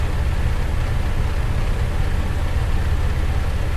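Steady low hum with a faint hiss over it: the background noise of the voice recording, heard in a pause of the speech.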